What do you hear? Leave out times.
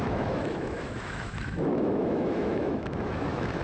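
Wind buffeting the microphone of a skier going fast down a groomed run, with the skis scraping over the snow.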